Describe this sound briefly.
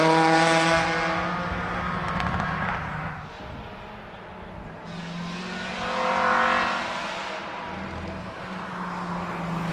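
Racing car engines at full throttle around the circuit, heard from trackside: several cars rise and fade in turn, their pitch climbing and breaking at each gear change.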